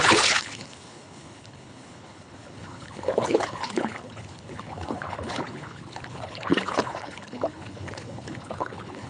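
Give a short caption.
Kayak paddle strokes.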